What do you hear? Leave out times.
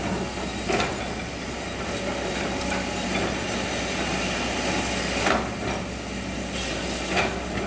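Kobelco SK200 hydraulic excavator's diesel engine running steadily under load as it digs soil, with scattered sharp clanks and scrapes from the bucket working the dirt.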